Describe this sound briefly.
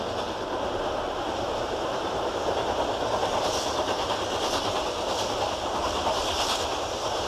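V2 class 2-6-2 steam locomotive hauling a freight train up a steep gradient: a continuous heavy rumble of the working engine, with the wagons clattering over the rail joints.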